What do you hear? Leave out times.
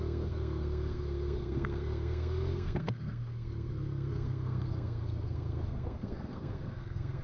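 Honda XR70R mini dirt bike's small single-cylinder four-stroke engine running as it is ridden, its pitch rising and falling repeatedly as the throttle opens and closes.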